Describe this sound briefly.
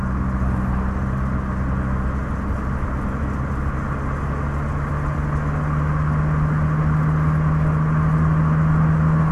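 Car driving along a road: steady engine hum and tyre and road noise, with the engine note shifting in pitch a few times.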